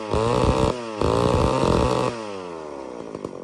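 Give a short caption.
McCulloch Pro Mac 570 two-stroke chainsaw being pull-started: three short bursts on the starter cord.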